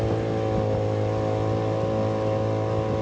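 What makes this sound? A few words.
outboard motor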